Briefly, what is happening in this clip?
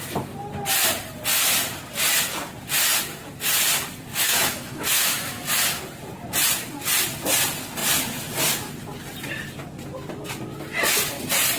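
A long-handled broom sweeping a sandy dirt floor.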